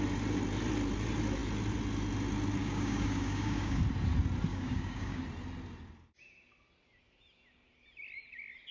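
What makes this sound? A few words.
engine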